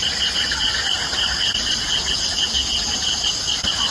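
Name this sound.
insects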